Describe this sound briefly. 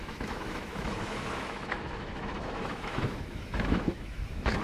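Mountain bike descending a dirt flow trail at speed: steady wind rush over the microphone and tyre noise on packed dirt, broken by frequent rattles and knocks of the bike over bumps.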